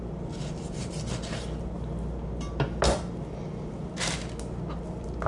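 Chef's knife cutting through a raw chicken's leg joint on a heavy plastic cutting board: quiet scraping, then a sharp knock of the blade against the board about three seconds in, a lighter clack about a second later and a small tap near the end.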